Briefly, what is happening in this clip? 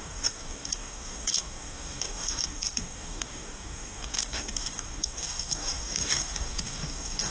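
Scattered sharp metal clicks from setting tongs working the springs of a 330 body-grip trap.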